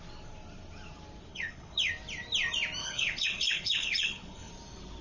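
A small songbird calling: a quick run of about a dozen sharp, high, downward-sweeping chirps lasting nearly three seconds, starting about one and a half seconds in and loudest near the end of the run.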